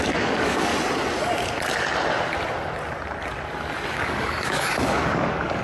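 Ice skate blades scraping and carving on rink ice, with a short, louder scrape about four and a half seconds in.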